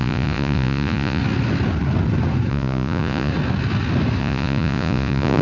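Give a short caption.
Bajaj Pulsar NS200's single-cylinder engine running steadily at highway speed, with wind rushing over the microphone. The steady engine hum sits under the wind noise.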